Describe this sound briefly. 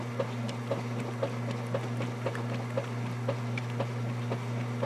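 Vintage KitchenAid direct-drive top-load washing machine agitating a load in its wash cycle.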